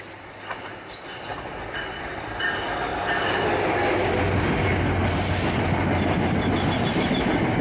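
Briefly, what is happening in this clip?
Locomotive-hauled commuter train approaching, passing close by and fading away: a steady low hum as the locomotive nears.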